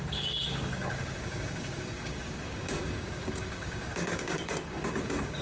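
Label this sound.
glass shaker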